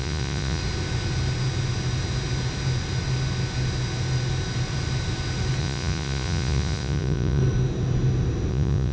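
Refrigeration vacuum pump running steadily as it pulls a deep vacuum on a mini-split line set, a constant motor hum and drone. The upper hiss thins out about six and a half seconds in.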